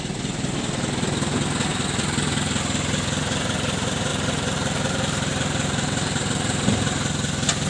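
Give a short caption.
A small dump truck's engine idling.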